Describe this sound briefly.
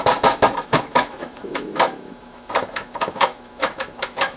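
Push-button power switch of a Keithley 192 bench multimeter clicking as it is pressed and released over and over, cycling the power.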